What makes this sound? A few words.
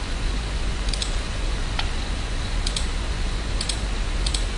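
computer mouse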